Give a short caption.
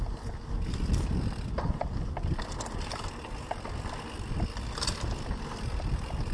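Mountain bike riding fast down a dirt singletrack: wind buffeting the microphone with a fluctuating low rumble, tyres rolling over dirt, and scattered clicks and rattles from the bike over the rough trail.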